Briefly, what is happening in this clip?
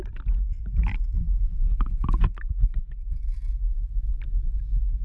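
Water splashing and gurgling around a camera as it goes under the lake surface.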